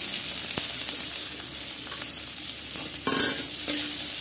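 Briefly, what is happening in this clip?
Sliced onions sizzling in hot oil in a metal kadai, with a metal spatula scraping and knocking against the pan as they are stirred.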